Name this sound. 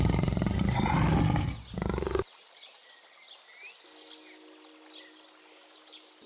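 tiger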